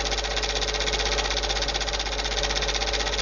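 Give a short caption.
Super 8 film projector running with a steady, unchanging mechanical whirr and hum.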